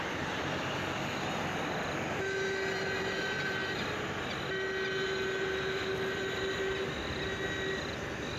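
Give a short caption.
A horn sounds two long blasts.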